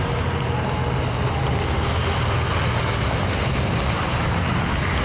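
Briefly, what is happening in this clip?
A car moving through heavy rain.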